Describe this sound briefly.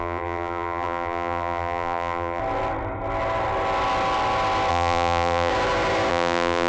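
CSX freight locomotive's air horn blowing long blasts for the grade crossing as the train approaches.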